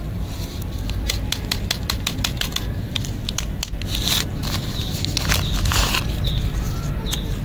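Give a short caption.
Lollipop wrappers crinkling and crackling as they are unwrapped by hand, in several quick runs of sharp clicks. Under them run a low steady rumble and faint short high chirps, repeating.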